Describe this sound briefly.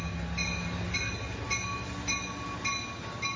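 Sounder commuter train pulling into the platform and rolling past.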